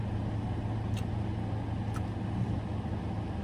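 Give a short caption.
Steady low hum of a parked car idling, heard from inside the cabin, with a few faint clicks from eating.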